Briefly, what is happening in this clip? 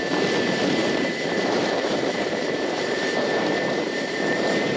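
Airbus A320's jet engines running at taxi power as the airliner rolls past: a steady rumbling roar with a thin high whine.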